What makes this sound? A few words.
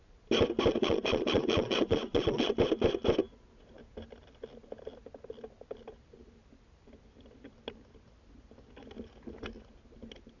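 airsoft gun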